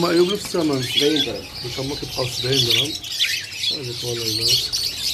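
Many short, high chirps from a crowd of caged budgerigars chattering. A man's voice repeats a short call over them throughout and is the loudest sound.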